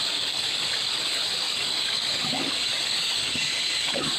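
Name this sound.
river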